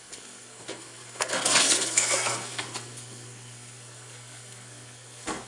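Clatter and rattling of a box and items being lifted off a steel shop cart's sheet-metal shelf, from about one to two and a half seconds in, then a single knock near the end. A steady low hum runs underneath.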